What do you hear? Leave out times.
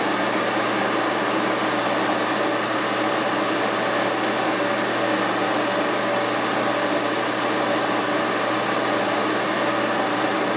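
Steady whir of a motor or fan running in a machine shop, with a low hum that keeps the same level throughout.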